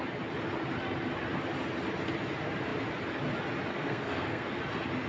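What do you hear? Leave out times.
Reemoon orange grading machine running, its roller conveyors carrying oranges along the lanes with a loud, steady mechanical noise.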